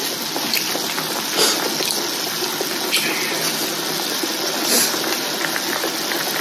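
Broth bubbling in an electric hotpot, a steady hiss, with a few light clicks of chopsticks against the pot and bowls.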